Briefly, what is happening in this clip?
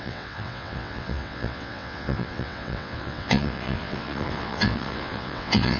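Syrup boiling in a pot with rasmalai paneer balls, bubbling steadily.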